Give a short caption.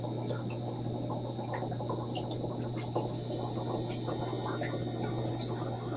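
Aquarium filtration running: a steady low hum with water bubbling and trickling, small bubble pops scattered throughout.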